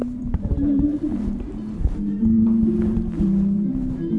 Tour at Fundacao Amalia Rodrigues Casa Museu